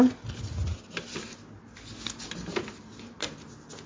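Paper toy banknotes rustling and being shuffled by hand, with faint scattered light taps at a plastic toy cash register, after the tail of a spoken word at the very start.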